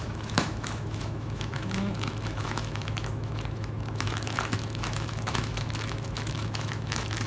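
Thin plastic bag crinkling and rustling as it is cut open with scissors, with many short sharp snips and crackles, the sharpest just under half a second in. A steady low hum runs underneath.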